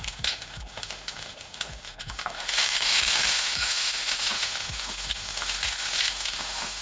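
Eggs frying in hot oil in a non-stick pan, sizzling, while a wooden spatula taps, scrapes and stirs them. About two and a half seconds in, the sizzle turns louder and denser as the eggs are broken up.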